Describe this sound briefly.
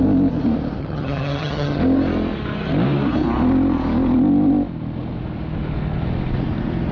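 Yamaha YZ motocross bike engine heard close up from on board, revving up and easing off over and over as it rides round a dirt track, with short drops where the throttle is closed.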